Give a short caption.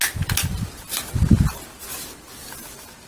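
Unboxing handling of a camera lens and its packaging.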